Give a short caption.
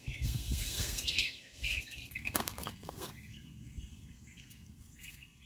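A thin metal blade scraping and slicing through damp packed sand, in irregular gritty strokes as crumbs fall away.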